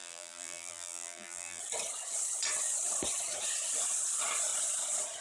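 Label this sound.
frying food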